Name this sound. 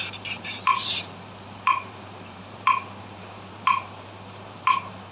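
metronome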